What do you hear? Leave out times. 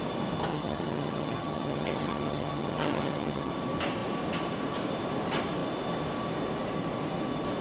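Factory assembly-line ambience.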